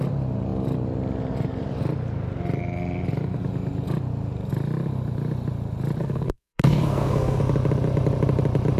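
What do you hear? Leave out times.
Motorcycle engine running on the move, its pitch slowly rising and falling.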